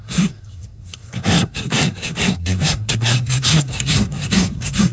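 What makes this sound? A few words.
hoof rasp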